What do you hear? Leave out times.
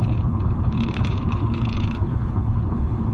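Car road noise heard from inside the cabin: a steady low rumble of tyres and engine at highway speed down an off-ramp.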